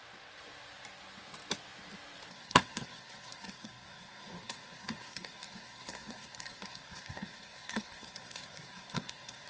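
Scattered small clicks and taps of a screwdriver against the metal and plastic parts of a stand fan's motor and gear housing as a nut is undone, with one sharper knock about two and a half seconds in.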